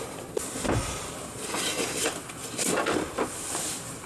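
Small hard-plastic clicks and knocks from the Mattel Masters of the Universe Origins Castle Grayskull playset as its toy throne is turned inwards, tripping the trapdoor mechanism: a sharp click about half a second in, another soon after, then a few softer knocks near the end.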